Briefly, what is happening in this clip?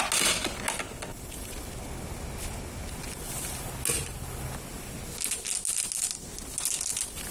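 Marbles rolling down a wooden track and clicking off wooden dowel pegs.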